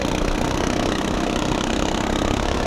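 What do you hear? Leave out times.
Predator 212 single-cylinder engine on a mud motor kit, souped up from 6.5 to about 9 horsepower, running hard and pushing a small aluminium jon boat upstream. It runs loud and steady, its pitch wavering slightly.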